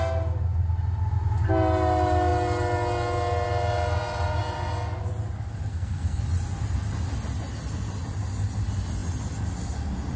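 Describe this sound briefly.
Approaching diesel freight locomotive sounding its air horn in the grade-crossing pattern of long, long, short, long, the last blast dropping in pitch as the engine passes. A low engine rumble builds under the horn, and after it comes the steady rush of double-stack container cars rolling past.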